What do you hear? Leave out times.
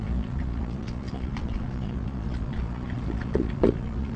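A dog chewing and crunching food off the ground in bursts.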